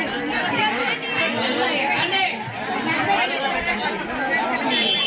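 A crowd of many people talking over one another at close range. About four and a half seconds in, a steady high-pitched tone starts and holds.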